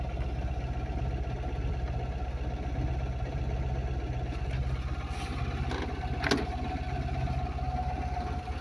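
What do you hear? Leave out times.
Tata Ace Gold pickup's engine idling steadily. A few sharp knocks break in.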